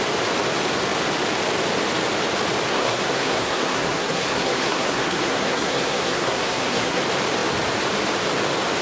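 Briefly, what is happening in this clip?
Water rushing over rocks in a cascading stream, a steady loud hiss.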